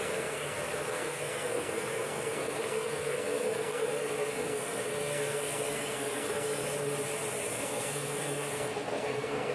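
Electric stick blender running steadily in a tall beaker, with a constant whirring hum, as it blends egg, garlic and olive oil poured in a thin stream into a garlic mayonnaise.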